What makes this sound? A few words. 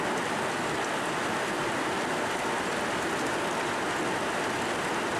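rain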